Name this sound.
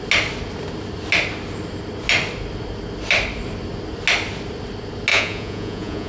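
ticking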